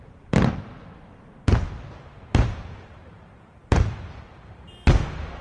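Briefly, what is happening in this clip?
Aerial firework shells bursting overhead.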